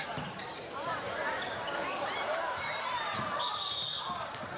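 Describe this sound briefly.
Live basketball game sound in an echoing gym: the ball bouncing on the hardwood court, sneakers squeaking, and a steady din of crowd voices and shouts.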